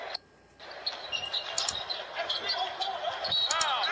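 Basketball game sound on the court: the ball bouncing and sneakers squeaking on the hardwood, over steady arena crowd noise.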